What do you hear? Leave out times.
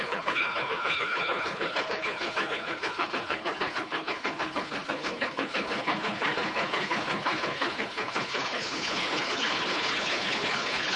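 Steam train under way.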